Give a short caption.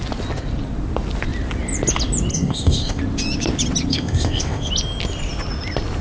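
Small birds chirping and twittering in many short, quick calls over a steady low background hum, with scattered sharp clicks throughout.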